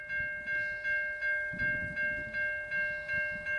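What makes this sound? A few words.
freight train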